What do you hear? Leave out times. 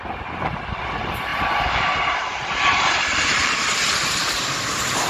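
Virgin Atlantic Boeing 787 twin-engine jet airliner passing low overhead on final approach with its gear down.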